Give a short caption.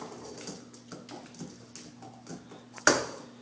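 Dog's claws clicking and scuffling on a hardwood floor as it paws and mouths a Sphero robot ball.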